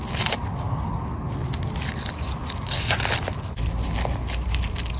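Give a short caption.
Dry onion skin tearing and crackling as an onion is peeled by hand with a knife, in short scattered rustles.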